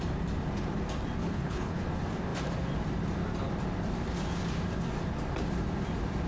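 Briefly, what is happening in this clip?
Steady low hum of bakery machinery, with scattered short taps and pats from dough being handled and set down on a floured wooden bench.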